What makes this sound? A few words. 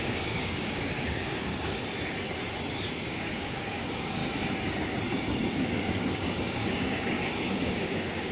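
freight train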